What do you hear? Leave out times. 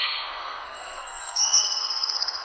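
Songbirds singing along the lane.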